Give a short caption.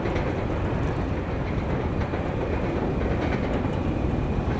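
Roller coaster train climbing a chain lift hill.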